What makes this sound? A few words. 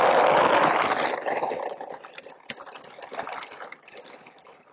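bicycle wheels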